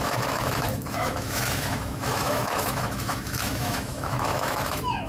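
Chocolate shavings rustling and scraping against a plastic cake scraper as it is pressed onto the whipped-cream side of a cake: faint, soft rustles repeating roughly once a second.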